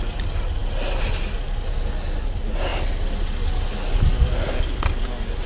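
Steady low rumble of idling vehicles, with soft rustling from the moving camera and a faint click about five seconds in.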